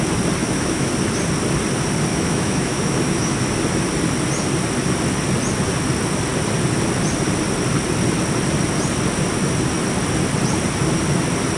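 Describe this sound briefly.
Jungle ambience recording.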